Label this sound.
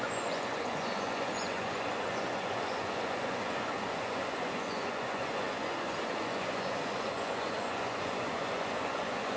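river water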